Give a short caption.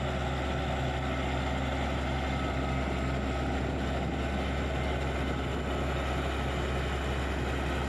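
Caterpillar D6G crawler bulldozer's diesel engine running steadily as the blade pushes wet soil.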